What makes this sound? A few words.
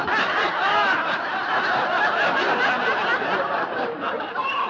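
audience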